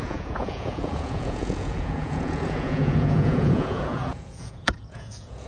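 A steady low rumble with rushing noise, swelling about three seconds in and breaking off about four seconds in. Then a single sharp knock of the Fiskars X27 splitting axe head against the oak round on the chopping block.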